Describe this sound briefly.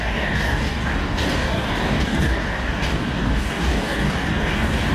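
Coal hopper cars of a freight train rolling past, their steel wheels rumbling and clattering steadily over the rails.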